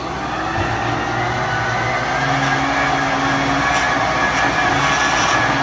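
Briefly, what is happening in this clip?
Handheld immersion blender running in a bowl of thick, pudding-like soap batter, mixing in essential oils.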